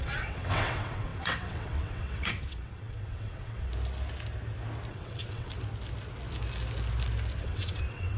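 Two sharp cracks about a second apart, then light, scattered taps of a kitchen knife on a wooden cutting board as it cuts through garlic cloves, over a steady low hum.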